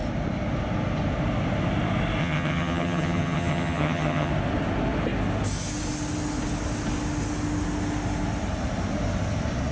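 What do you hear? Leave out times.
Indian Railways locomotive running past at close range.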